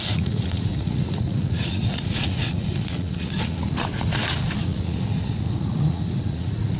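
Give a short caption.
A steady, high-pitched insect drone from the surrounding forest, with a few short rustles and snaps of dry leaf litter and twigs as hands pluck termite mushrooms from the soil.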